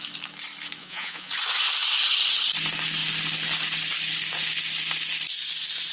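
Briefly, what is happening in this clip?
Steak fat sizzling steadily in a hot carbon steel skillet as the steak sears.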